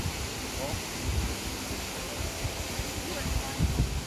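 Steady rushing roar of a distant high waterfall, with wind buffeting the microphone in irregular low gusts. It comes in abruptly just after the start.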